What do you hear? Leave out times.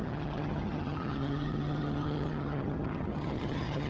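Honda ATV engine running under a rider on sand dunes, its pitch rising and falling with the throttle.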